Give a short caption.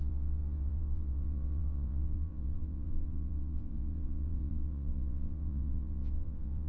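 A car driving at low city speed: a steady low rumble of engine and tyre noise.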